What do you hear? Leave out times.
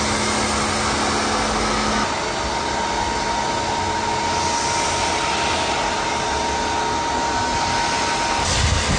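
Pressure washer running with a foam cannon.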